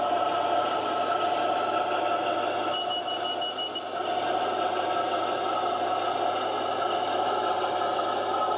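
00 gauge model of a Class 52 'Western' diesel locomotive running slowly under DCC control, with a steady humming engine sound. A short, high beep sounds about two and a half seconds in.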